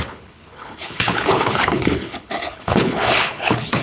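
Paper rustling from a thick softcover book being opened and handled: several soft rustles and brushes of its pages and flapped cover.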